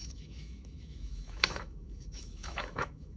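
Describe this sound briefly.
Paper pages of an old hardcover textbook being turned and smoothed by hand: a few short rustling swishes.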